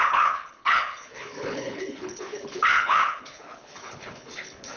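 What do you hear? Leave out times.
A dog play-barking during a romp.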